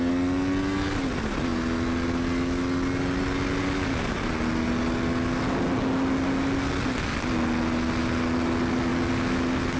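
2014 Yamaha R1's crossplane inline-four engine under hard acceleration, heard through a helmet-mounted microphone. Its note climbs a little in each gear and breaks briefly at each upshift, about three times, every two to three seconds.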